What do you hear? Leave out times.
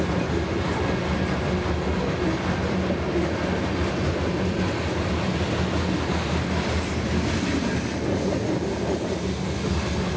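Loaded covered hopper cars of a freight train rolling steadily past, their steel wheels rumbling and clicking on the rails.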